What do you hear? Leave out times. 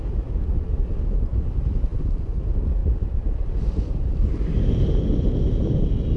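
Wind buffeting the microphone of a camera on a paraglider in flight, a dense low rumble.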